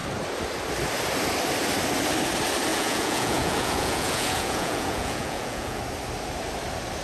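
Sea surf: waves breaking and washing in over rocks and sand in a steady rush. It swells about a second in and eases off after about five seconds.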